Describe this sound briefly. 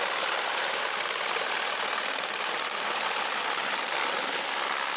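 Police helicopter flying low and coming in to land close by, its rotor and turbine running loud and steady.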